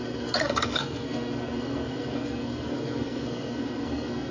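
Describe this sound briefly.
Plastic food processor bowl and parts being handled, with scattered clacks and knocks at irregular times. Under them runs a steady low hum.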